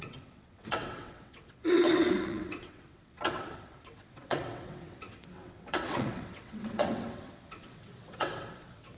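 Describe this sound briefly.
Tower clock movement ticking steadily.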